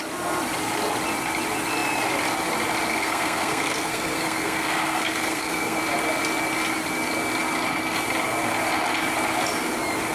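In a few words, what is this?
3D printer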